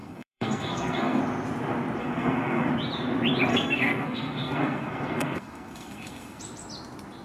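Small songbird chirping: a short run of quick chirps, several falling in pitch, in the middle, over a steady background hiss. The hiss starts abruptly after a brief dropout near the start and stops abruptly about three-quarters through, leaving fainter high chirps.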